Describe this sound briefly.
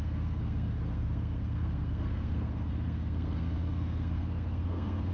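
2021 Harley-Davidson Breakout's Milwaukee-Eight 114 V-twin engine running steadily under way.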